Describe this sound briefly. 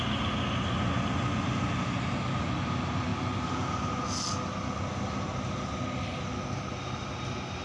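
Indian Railways DEMU diesel train running past: the power car's engine and wheels on the rails grow louder as it draws near.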